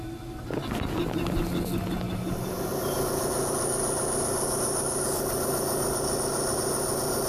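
Clicks of buttons being pressed on the control panel of a Hill-Rom The Vest airway clearance system. Its air pulse generator then starts, builds up over a second or so and runs with a steady hum and hiss.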